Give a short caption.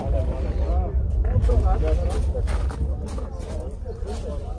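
Indistinct voices talking in the background over a steady low rumble.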